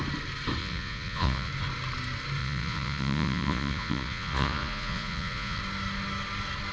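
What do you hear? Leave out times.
Rear-loading garbage truck at the curb: its diesel engine idles while trash carts are tipped into the hopper with a run of clanks and knocks.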